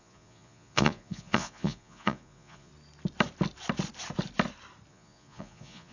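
Meat cleaver chopping through a roast duck onto a wooden cutting board with sharp, separate chops. A few come from about half a second in, then a quick run of about eight in the middle, then two more spaced out near the end.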